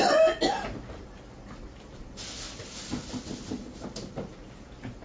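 Kitchen handling sounds: a sharp clatter of two knocks near the start, then a soft hiss lasting about a second and a half, with light knocks as the refrigerator is opened and searched for butter.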